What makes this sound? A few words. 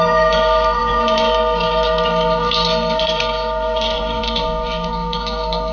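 sound-bath instrument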